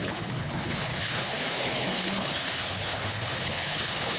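Several demolition derby cars' engines revving and running, their pitch rising and falling, heard from the grandstand.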